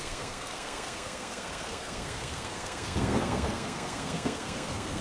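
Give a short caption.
Steady rain, with low thunder rumbling in several rolls.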